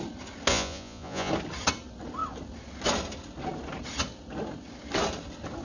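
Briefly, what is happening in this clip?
CNC plasma table gantry and Z-axis stepper motors drawing with a spring-loaded Sharpie marker holder.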